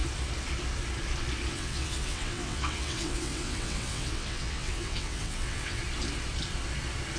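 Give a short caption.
Bathroom faucet running a thin, steady stream into the sink while a makeup brush is rinsed under it with the fingers; faint, with a few light clicks.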